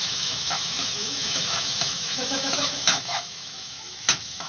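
Onion-tomato masala with freshly added ground spices sizzling in hot oil in a metal pan while a spatula stirs it, clinking and scraping against the pan. The sizzle drops a little about three seconds in, and a sharp click of the spatula on the pan comes near the end.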